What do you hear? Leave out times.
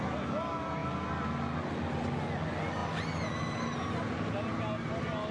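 A pack of skid-plate race cars running laps together: several engines hold a steady low note, with the scraping of skid plates dragging on the asphalt, because the rear wheels are locked and do not turn.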